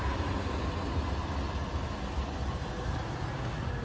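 Toyota Prado's petrol V6 idling: a steady low rumble with an even hiss above it.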